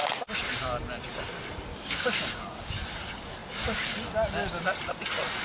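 Scythe blade swishing through long meadow grass in a steady rhythm of repeated cutting strokes.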